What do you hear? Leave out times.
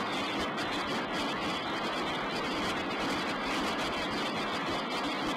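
Drum section of a school banda de guerra playing on snare drums, loud and unbroken.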